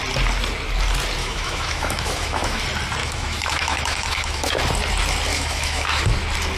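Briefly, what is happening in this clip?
Backgammon checkers and dice clicking on a wooden board.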